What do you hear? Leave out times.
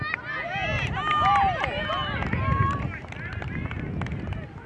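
Several high-pitched voices of players and spectators shouting and cheering over one another, with a few sharp claps, as a goal is scored at a girls' soccer match.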